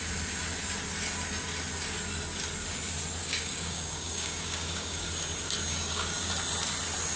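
Battery-powered toy bullet train running on plastic track: a steady motor whirr and hiss, with a few light plastic clicks.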